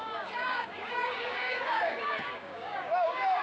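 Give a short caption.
Indistinct chatter and calls from several voices overlapping around a soccer pitch during play.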